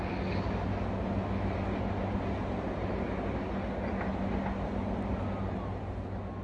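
NSW TrainLink XPT diesel power car and carriages running away from the listener: a steady engine drone over wheel and rail rumble, starting to fade near the end as the train recedes.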